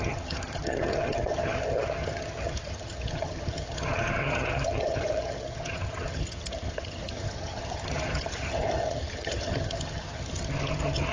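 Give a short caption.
Muffled underwater water noise picked up by a camera held below the surface.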